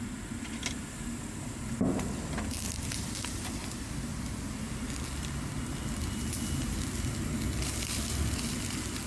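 Ribs sizzling on the grate of a small charcoal-briquette grill, with scattered crackles over a steady low hiss and one sharp click about one and a half seconds in.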